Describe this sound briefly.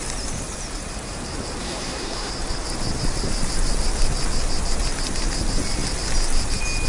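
Woodland birds calling over a steady outdoor hiss with an uneven low rumble.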